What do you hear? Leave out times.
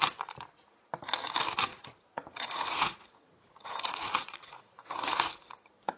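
A wire whisk stirs flour into a thick batter in a glass bowl, a soft steady scraping.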